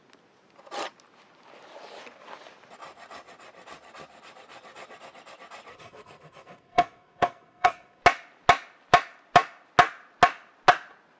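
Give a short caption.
A small hand saw rasps back and forth through a green sapling pole.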